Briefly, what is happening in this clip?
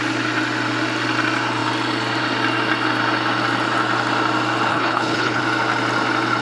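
Burke horizontal milling machine running with a steady motor hum, its side-milling cutter taking a light finishing skim cut on the bevel of hand-scraper blanks.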